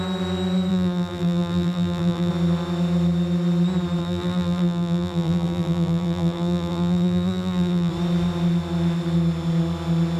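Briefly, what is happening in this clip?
3DR X8 octocopter's eight electric motors and propellers running in flight, heard from aboard the drone. It is a loud, steady buzzing hum with a thin high whine above it, and its pitch drifts up and down as the throttle changes.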